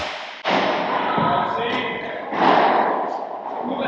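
A padel rally in an indoor hall: dull thuds of the ball off rackets and the court, over a steady murmur of voices and hall noise that starts about half a second in.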